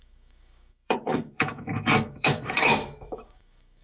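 CNC-machined 6061 aluminium toolhead sliding into the slots of a Dillon 550B reloading press frame: a run of scraping, clicking metal-on-metal rubs that starts about a second in and lasts a little over two seconds.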